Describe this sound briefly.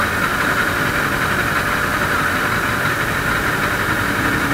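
Kawasaki ER-6f's parallel-twin engine idling faintly and steadily at a standstill, under a steady hiss.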